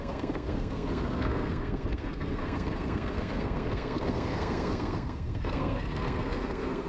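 Wind rushing over the microphone of a mountain bike rider's camera, with tyres rumbling over a dirt trail during a fast downhill descent, and scattered small clacks and rattles from the bike.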